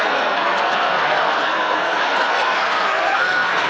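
Studio audience laughter, loud and sustained, an even wash of many voices laughing at once.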